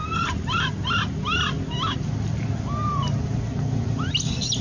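Baby macaque crying in short, high, arched coos: a quick run of about five, a single one, then a higher squeal near the end, over a steady low hum.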